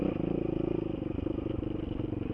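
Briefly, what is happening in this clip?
Enduro motorcycle's single-cylinder engine running under changing throttle, heard from a helmet-mounted camera.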